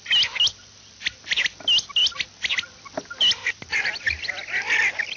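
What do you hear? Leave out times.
Quail calling rapidly.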